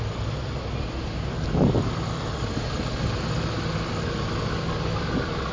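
Motorcycle engine running steadily at low speed, a low even rumble, with one short louder surge about one and a half seconds in.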